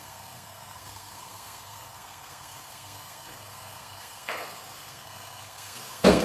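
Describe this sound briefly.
Pot of tomato and seafood soup with baby octopus and cuttlefish sizzling over the heat in a large aluminium pot, stirred with a wooden spoon. A steady hiss runs throughout, with a few sharp knocks.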